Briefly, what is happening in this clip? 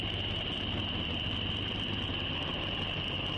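Diesel freight train approaching and rolling past, its low rumble steady under a continuous high-pitched level-crossing warning tone.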